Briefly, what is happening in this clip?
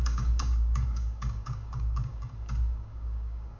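Typing on a computer keyboard.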